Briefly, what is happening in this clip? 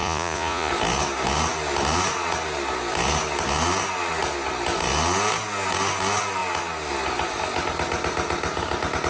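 Small Sears Gamefisher 3 hp two-stroke outboard motor running on a test stand out of the water, its throttle worked up and down so the revs rise and fall. It runs pretty well.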